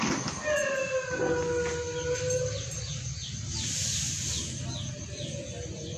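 Young puppies whining: long, high, drawn-out cries that slide slowly in pitch, one starting about half a second in and lasting about two seconds, another near the end.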